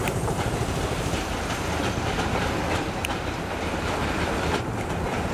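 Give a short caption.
ICF passenger coaches rolling past over a steel girder bridge, a loud steady rumble with wheels clattering over the rail joints.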